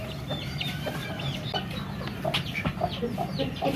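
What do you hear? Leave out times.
Birds calling: chickens clucking, with many short chirps one after another and a few light clicks.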